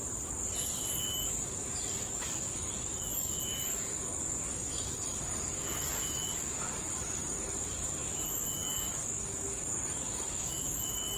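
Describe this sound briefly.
Forest insects.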